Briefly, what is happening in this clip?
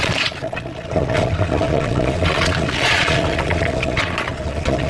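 Pot of instant noodles and sausages boiling on the hob under a steady hum.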